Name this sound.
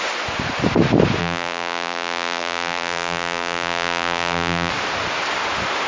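wind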